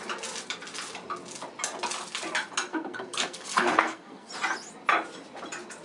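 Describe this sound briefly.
Metal hand tools clinking and scraping against each other and the tire while a truck tire's sidewall is worked on.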